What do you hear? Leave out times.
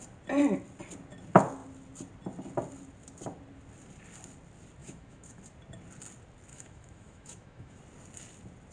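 Hands kneading glutinous rice flour dough in a glass mixing bowl: soft rubbing of the dough, broken by occasional knocks against the glass, the three sharpest each leaving the bowl ringing briefly.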